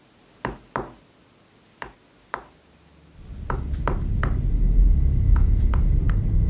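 Knuckles knocking on a wall: two pairs of sharp knocks, then two quicker groups of three. About three and a half seconds in, a low rumbling drone swells up and carries on under the later knocks.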